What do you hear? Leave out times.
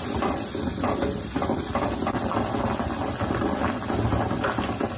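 A metal spoon scraping and clinking in a small bowl as a sauce is stirred, in scattered light clicks.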